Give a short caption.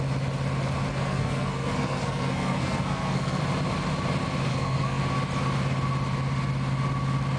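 Hot rod's engine droning steadily while cruising at highway speed, heard from inside the car, over a steady hiss of rain and wet-road noise.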